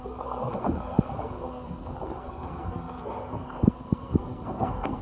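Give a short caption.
Choppy sea water sloshing against a fishing boat's hull.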